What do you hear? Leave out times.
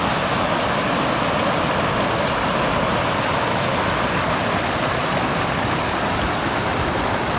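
Muddy Indus floodwater rushing through a breach in a low stone wall and spilling over the stones: a steady rushing of water.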